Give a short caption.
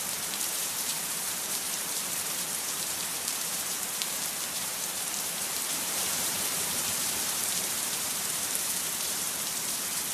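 Gentle rain falling steadily.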